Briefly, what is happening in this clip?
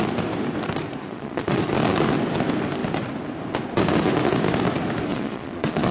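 Fireworks display firing a dense, continuous barrage of rapid bangs.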